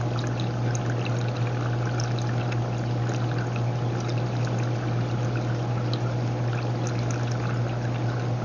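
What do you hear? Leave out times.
Steady aquarium water-circulation noise: water pouring and trickling over a constant low pump hum, with faint scattered tiny clicks, unchanging throughout.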